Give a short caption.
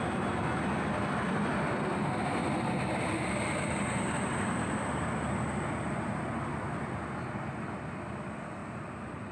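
WAP-7 electric locomotive's horn sounding for departure.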